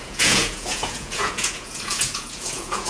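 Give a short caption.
Pit bull whimpering and yipping excitedly in short bursts, over and over, while it tugs and lunges at a toy.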